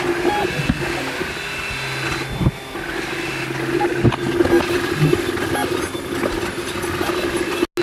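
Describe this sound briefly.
MakerBot Replicator 2 3D printer running a print: its stepper motors give a steady whine of several held tones that swell and fade as the print head and build plate move.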